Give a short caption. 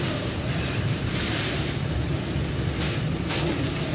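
Scattered sharp knocks and clatter, five or so spread over the stretch.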